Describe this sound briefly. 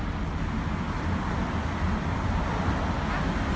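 Steady low rumble of road traffic.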